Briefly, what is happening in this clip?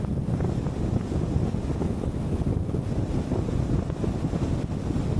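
Steady wind rush and road rumble of a car driving at speed, a deep, even roar buffeting the microphone without a break.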